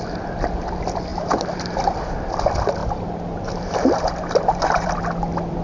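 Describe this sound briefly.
A hooked smallmouth bass splashing at the surface beside a kayak as it is reeled in and brought to hand, with scattered short splashes and clicks.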